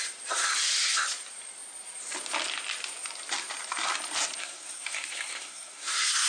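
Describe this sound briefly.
Crisp fried grated coconut scattered by hand over fried chicken pieces on a banana leaf.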